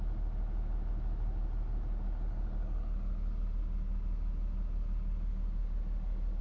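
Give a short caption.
A 1995 GMC Topkick truck's engine idling steadily, heard from inside the cab.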